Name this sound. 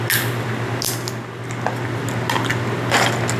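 plate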